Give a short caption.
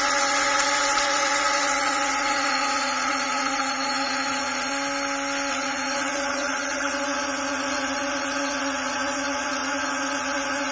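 Hamilton Beach adjustable electric blade coffee grinder running a fine-grind cycle on coffee beans, a steady high-speed motor whine at a constant pitch. It starts right at the press of the button and grows slightly quieter as it runs.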